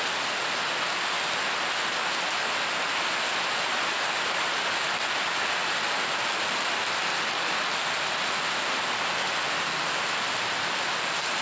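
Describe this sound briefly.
Heavy rain pouring onto floodwater covering a road: a steady, dense hiss of drops splashing on the water's surface.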